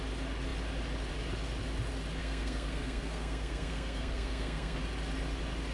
The temperature was just above freezing and the sun cracked through the clouds. The sounds of traffic, construction, and the noon bell of the Haas building are present.